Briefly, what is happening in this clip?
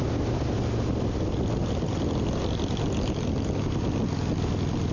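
A motor vehicle's engine running steadily at cruising speed, a constant drone under a wash of travel noise.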